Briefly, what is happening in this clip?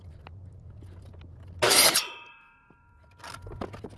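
Woodworking at a miter saw on concrete.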